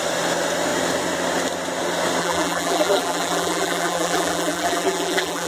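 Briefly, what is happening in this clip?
Diesel engine of a John Deere grapple skidder running steadily.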